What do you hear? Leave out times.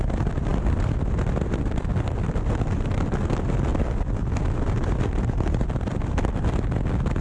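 Steady, loud wind rumble on a GoPro's microphone on a motorcycle at highway speed, with the bike's engine and road noise mixed underneath. It holds even throughout, with no changes in pace or sudden sounds.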